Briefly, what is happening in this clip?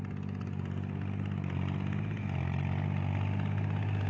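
Kubota L4018 tractor's four-cylinder diesel engine running steadily under load, pulling a rotary tiller through wet paddy mud.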